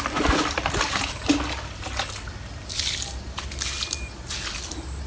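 Water scooped from a plastic bucket and splashed onto garden soil in short, irregular pours, over a faint low rumble.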